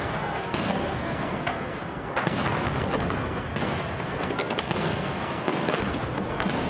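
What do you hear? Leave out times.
Pirotecnia Europla aerial fireworks display in full barrage.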